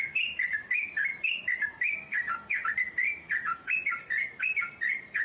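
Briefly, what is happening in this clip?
Caged yellow-vented bulbul (trucuk) singing vigorously.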